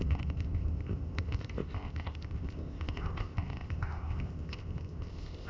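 Cats chewing and crunching their food close to the microphone: a steady run of small, irregular crunching clicks over a low background rumble.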